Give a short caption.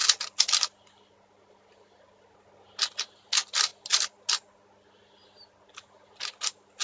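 YuXin Blue 4x4 speedcube being turned fast by hand.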